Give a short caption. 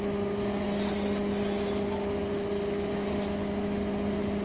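CAT 336D2 crawler excavator's diesel engine and hydraulics running steadily as it tracks slowly. The hum holds an even pitch throughout.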